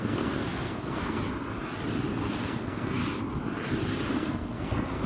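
Steady rushing of a flame torch made by lighting an aerosol spray into a jet of fire, passed over a freshly clear-coated spray-paint painting to flash-dry it.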